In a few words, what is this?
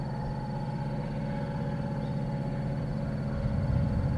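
diesel locomotive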